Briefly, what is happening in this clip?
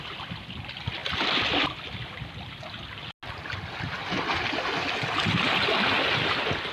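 Small sea waves lapping and splashing against rocks at the water's edge, a steady wash of water.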